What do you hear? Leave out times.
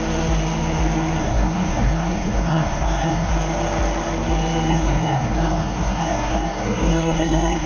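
Battery-powered INGCO CROSLI2001 orbital sander switching on and running steadily with its pad on a hardwood block: an even motor hum under the rasp of sandpaper on wood.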